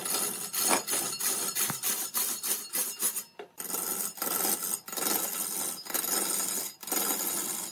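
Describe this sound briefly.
A tool working a piece of wood.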